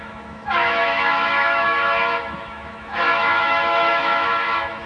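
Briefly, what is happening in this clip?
Union Pacific diesel locomotive's air horn sounding a series of blasts, a chord of several steady tones.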